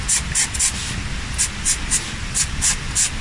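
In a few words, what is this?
marker pen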